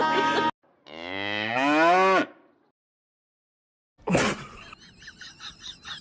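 A cow mooing: one long call of about a second and a half, rising in pitch.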